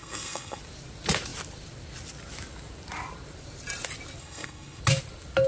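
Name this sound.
knocks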